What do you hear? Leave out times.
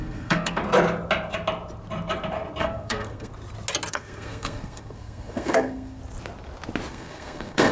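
Metal parts being handled in a car's engine bay.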